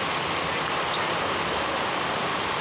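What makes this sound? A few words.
ambient noise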